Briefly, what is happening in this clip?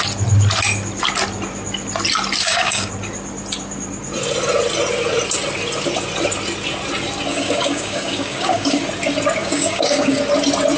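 Kitchen tap running into a steel bowl of chopped poi (Malabar spinach) leaves in a stainless-steel sink.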